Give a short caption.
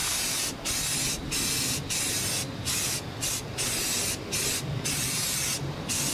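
Aerosol spray-paint can hissing in a string of short and longer bursts with brief gaps between them.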